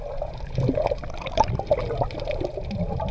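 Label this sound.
water splashing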